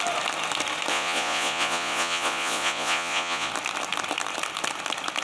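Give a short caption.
Audience applauding.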